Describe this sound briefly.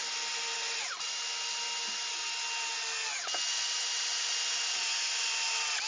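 Cordless drill running under load as it bores and countersinks holes into a wooden block, its motor whine dipping in pitch and recovering as the bit bites.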